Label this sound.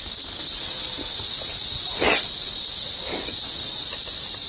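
insects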